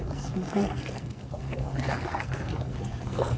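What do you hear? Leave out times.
Kayak paddle strokes: water splashing and dripping off the blades as they dip into the lake at irregular intervals.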